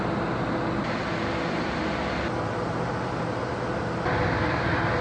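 Steady background noise, an even hiss with a faint low hum, as from fans or ventilation. It changes in brightness at about one, two and a half and four seconds in as the ambient sound shifts.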